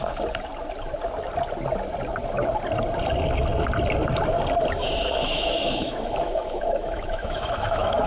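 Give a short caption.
Scuba diver breathing through a regulator underwater.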